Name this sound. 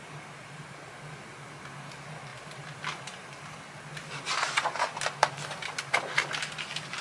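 book page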